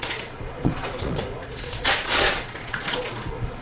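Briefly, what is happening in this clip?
Foil trading-card packs being torn open and crinkled by hand.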